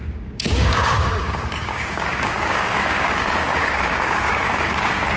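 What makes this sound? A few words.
shinai strike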